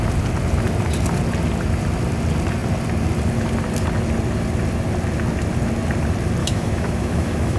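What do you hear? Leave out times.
Shabu-shabu broth bubbling in its pot over a steady low hum, with occasional light clicks of utensils.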